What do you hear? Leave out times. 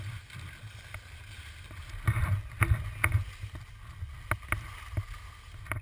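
Skis sliding down a groomed slope: a steady hiss of edges on snow over a low rumble, broken by sharp clicks and knocks.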